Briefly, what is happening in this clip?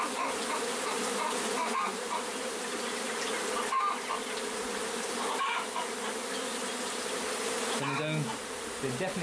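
A large honeybee colony buzzing in a steady drone, the bees disturbed and swarming over their cut-out nest box and comb. A hen clucks in short, frequent calls over it.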